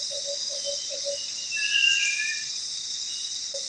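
Tropical forest ambience: a steady high-pitched chorus of insects, with a low note pulsing about four times a second that stops a little after the first second and returns near the end. A few soft whistled bird notes, gliding up and down, come near the middle.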